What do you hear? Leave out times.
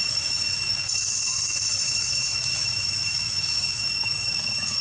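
Forest insects calling: a steady high-pitched drone.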